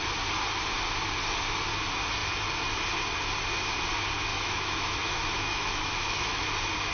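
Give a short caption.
Steady hum of the circulation pump in a Laddomat 21 charging unit, running as it circulates water from a wood stove, with a faint high whine over a low hum.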